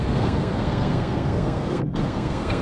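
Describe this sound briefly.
Ocean surf breaking and washing over rocks in a steady rush, with wind buffeting the microphone.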